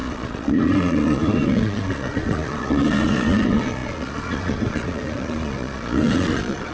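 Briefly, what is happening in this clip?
Dirt bike engine running on an off-road ride.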